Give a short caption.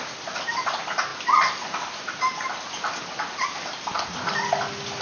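A puppy whimpering and squeaking: many short, high cries, often sliding down in pitch, coming irregularly throughout.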